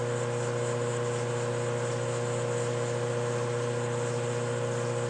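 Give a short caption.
Metal lathe running steadily, its tool cutting into a spinning 7075 aluminum workpiece: a constant motor and gear hum over an even cutting hiss.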